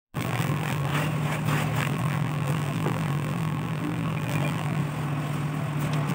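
A steady low motor hum, with faint scratches and ticks of potting soil being handled and pressed into a clay pot by hand. The sound starts after a brief dropout.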